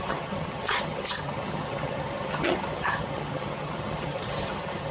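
Kitchen prep work at a wooden chopping board: a handful of short, sharp clicks and knocks at irregular intervals. A faint steady hum runs underneath.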